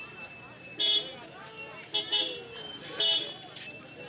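Busy market street with crowd chatter, cut by three short, loud vehicle horn toots about a second apart.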